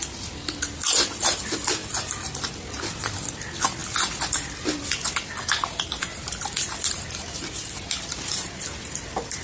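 A person chewing with their mouth close to the microphone: one loud sharp crunch about a second in, then a run of smaller crunches and wet mouth clicks.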